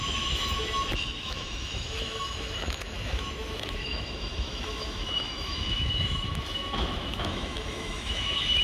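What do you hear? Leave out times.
Electric multiple unit's steel wheels squealing against the rails as the train moves through the station.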